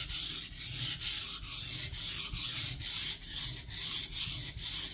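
Santoku knife blade stroked back and forth on a wet whetstone, a rhythmic gritty scraping about twice a second as the edge is ground.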